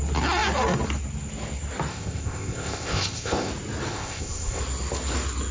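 Hands handling parts and wiring in an engine bay: a few soft rustles and a small sharp click about one and a half seconds in. Under it runs a steady high-pitched whine and a low hum.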